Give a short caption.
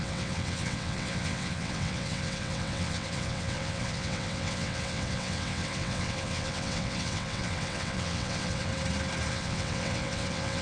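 Tractor engine running steadily under load while driving a GIAMPI STAR 1800 Plus tractor-mounted nut harvester, its inter-row arm's sweeper rotor spinning, with a steady whine over the engine drone.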